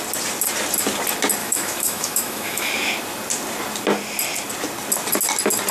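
Plastic spoon stirring thick glue slime in a ceramic bowl, with quick irregular clicks and taps as it scrapes and knocks against the bowl's sides.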